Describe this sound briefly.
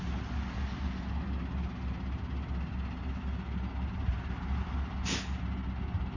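Flatbed tow truck's engine idling steadily with a low rumble.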